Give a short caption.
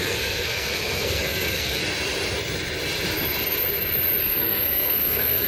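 Passenger train coaches rolling past.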